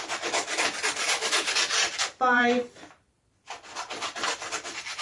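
Scissors cutting through a sheet of paper: a crackly, rasping crunch as the blades close along a long strip. It runs in two stretches with a brief pause just after three seconds, and a short pitched sound comes about two and a half seconds in.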